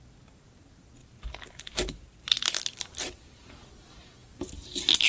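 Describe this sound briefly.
Clear slime mixed with makeup, glitter and beads being stretched, folded and squished by hand in a glass dish, making sticky crackling and popping sounds that come in irregular runs with short pauses between.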